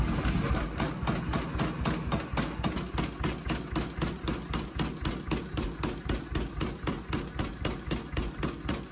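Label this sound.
power hammer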